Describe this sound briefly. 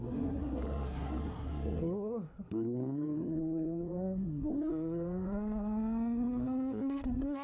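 Kawasaki Z900's inline-four engine accelerating hard through the gears.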